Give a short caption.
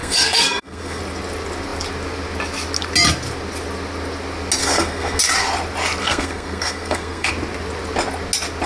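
Metal spoon clinking and scraping in a kadhai as paneer curry is stirred after a little water is added for gravy. The clinks are irregular and sit over a steady low hum.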